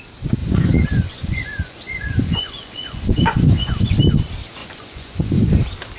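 Wind buffeting the microphone in loud gusts, with small birds chirping short calls and a quick run of brief whistled notes. A sharp click near the end as the storm door is pushed open.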